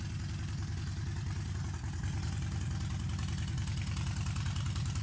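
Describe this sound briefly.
2008 Harley-Davidson Dyna's Twin Cam 96 V-twin idling steadily, an even run of exhaust pulses.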